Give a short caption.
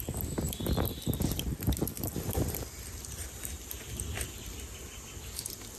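Wood fire and embers crackling, with irregular light clicks and knocks from sticks and skewers handled over the coals.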